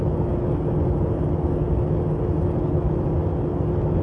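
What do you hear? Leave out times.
Small 3 V DC motor spinning a plastic fan in a homemade toy air conditioner, switched on with a steady whirring hum that holds two even tones.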